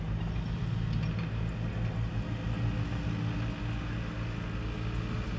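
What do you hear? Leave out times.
Diesel engines of dump trucks and a small Komatsu D21A bulldozer running steadily at a distance, a low continuous drone.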